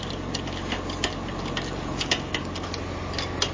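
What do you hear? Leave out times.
Manual hydraulic engine hoist being pumped by hand to lift a man in a harness: a long run of irregular metal clicks and clinks from the jack handle and hoist hardware. A steady low hum runs underneath.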